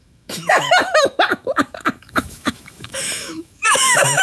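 A person laughing loudly in quick repeated bursts, starting just under half a second in after near silence.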